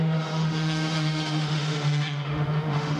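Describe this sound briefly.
Engines of a pack of Holden Gemini race cars running together at steady high revs, their overlapping engine notes held with only small changes in pitch.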